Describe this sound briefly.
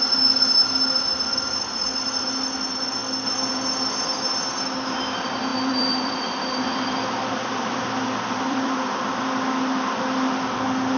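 Electric metro train pulling into the platform and braking to a stop.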